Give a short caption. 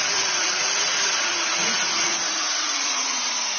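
Electric drill boring into a concrete wall: two long runs, the motor's pitch wavering under load.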